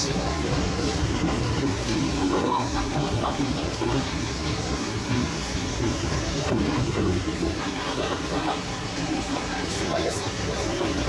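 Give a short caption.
Fujikyu Railway train running on the rails, heard from inside the passenger car: a steady rumble with the wheels clicking over rail joints, the clicks thinning and the sound easing as the train slows into a station.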